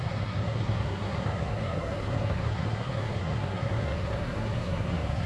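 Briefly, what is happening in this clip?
Telehandler's diesel engine running steadily as it lifts a lumber load off a flatbed trailer.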